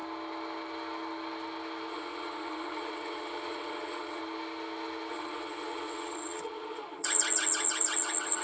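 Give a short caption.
Milling machine spindle running with a steady hum.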